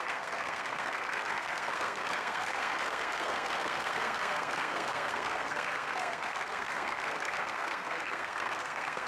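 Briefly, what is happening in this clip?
A large audience applauding, with steady, sustained clapping.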